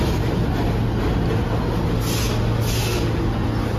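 New York City subway A train running alongside the elevated platform: a steady rumble with a low hum, and two short hisses a little over two seconds in.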